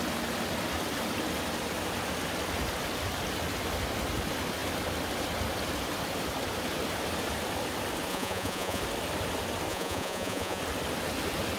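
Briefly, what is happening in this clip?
Water of a mountain valley stream running, a steady rushing that holds even throughout.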